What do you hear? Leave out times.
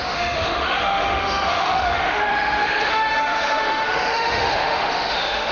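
Live basketball game in an echoing gym: sneakers squeaking in short, high chirps on the hardwood floor and the ball bouncing, over a steady hubbub of voices from players and spectators.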